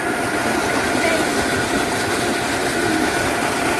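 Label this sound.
water flow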